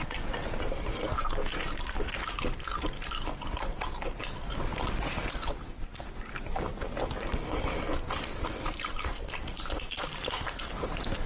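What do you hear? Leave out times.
Close-up eating sounds of large red shrimp: shells cracked and peeled by hand, and the shrimp bitten and chewed, in irregular crunchy bursts.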